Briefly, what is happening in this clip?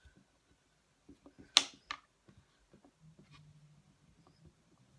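Scattered light taps and clicks of hands and modelling clay against a tabletop while clay is rolled into strips.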